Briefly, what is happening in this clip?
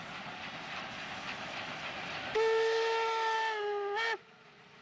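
Steam-hauled passenger train running, heard from a coach window: a steady rumble of wheels on rails with wind rush.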